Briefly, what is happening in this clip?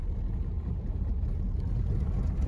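Car driving on an unpaved dirt road, heard from inside the cabin.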